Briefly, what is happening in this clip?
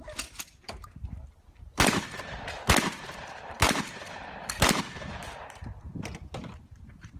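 Gunshots from a competitor's firearm on a 3-gun stage, about fourteen in all.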